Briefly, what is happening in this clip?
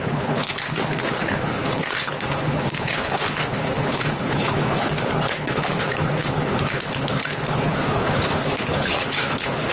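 Cooked king crab being broken apart by hand: a long run of irregular sharp cracks and snaps of shell as legs and joints are pulled off, and pieces clicking on an aluminium tray, over a steady low hum.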